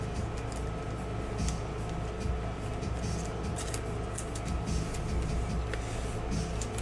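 Glossy chrome trading cards being handled and sorted by hand: scattered light clicks and rustles as cards slide and are set down, over a steady low hum.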